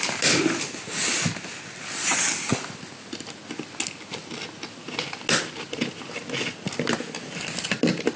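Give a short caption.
Shetland sheepdog puppy playing with and chewing a toy on a wooden floor: faint scattered scratching, rustling and small clicks of teeth and claws.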